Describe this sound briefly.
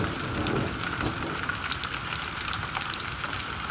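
Steady rain falling, with thunder rumbling several times.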